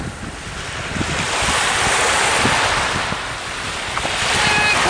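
Small wave washing up the sand at the water's edge: a hiss that swells to a peak about halfway through and then eases off as it draws back, with wind on the microphone. A voice calls out near the end.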